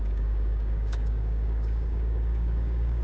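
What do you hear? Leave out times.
Heavy truck's diesel engine heard from inside the cab.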